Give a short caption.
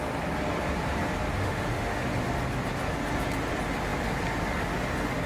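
Metro station escalator running.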